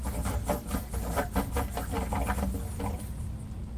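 Steady low machinery hum with rapid, evenly spaced ticking, about five ticks a second, that stops a little under three seconds in while the hum carries on.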